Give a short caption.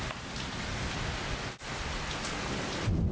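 Heavy rain falling steadily.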